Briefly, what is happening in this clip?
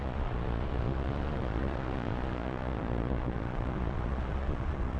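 Ocean surf surging and washing over a rock ledge, a steady loud rush, with wind buffeting the microphone as a low rumble.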